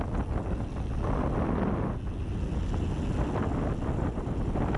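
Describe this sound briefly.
Ghost Riot mountain bike riding fast down a dirt forest trail: wind rumbling on the microphone and tyres rolling over the ground, with frequent short clicks and rattles from the bike over bumps.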